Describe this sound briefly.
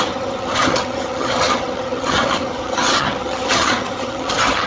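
Hand-filing the edge of a steel truck roll pan.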